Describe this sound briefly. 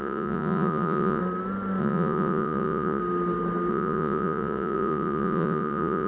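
A small unmanned aircraft's motor and propeller running at a steady pitch, heard close up from a camera on board the aircraft.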